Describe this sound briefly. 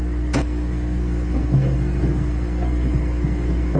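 Angle grinder running steadily, pressed against the steel wall of a CAT 637 scraper apron.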